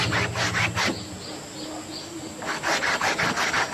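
A flat paintbrush scrubbing back and forth across the painting surface in a quick run of rasping strokes, about six a second. It pauses about a second in and starts again near the end.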